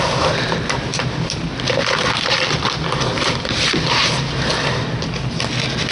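Plastic sleeve pages of a photocard binder crinkling and rustling as they are handled, with scattered light clicks, busiest about one and a half to two and a half seconds in.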